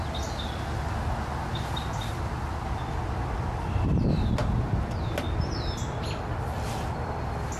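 Outdoor ambience: a steady rushing noise with short, descending bird chirps now and then. A brief louder whoosh and a couple of sharp clicks come about four seconds in.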